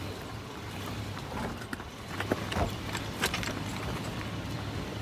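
A vehicle engine running steadily at low revs, with loose shale stones clicking and crunching a few times.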